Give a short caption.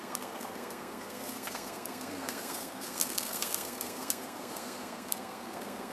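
Large pot of meat-and-vegetable stew at a rolling boil on a gas burner: soft bubbling and popping over a steady low hum.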